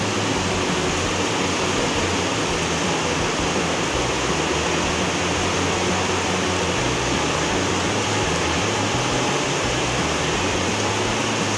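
Heavy rain pouring down steadily on garden foliage, a dense, even hiss of downpour.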